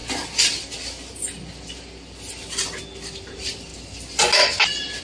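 Scissors cutting open the packing tape on a cardboard box: faint scratching and snipping, then a few sharp, loud cracks of tape and cardboard about four and a half seconds in.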